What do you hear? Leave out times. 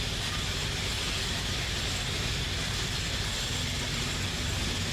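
Steady outdoor background noise: a continuous high-pitched hiss over a low rumble, unchanging throughout, with no distinct calls or knocks standing out.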